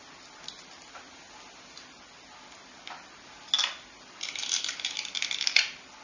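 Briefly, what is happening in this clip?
Small 3D-printed PLA plastic parts clicking and snapping as they are handled and worked by hand.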